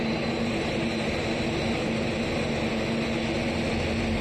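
WDP4B diesel locomotive's 16-cylinder EMD two-stroke engine running steadily, a constant hum over a broad rush of engine noise.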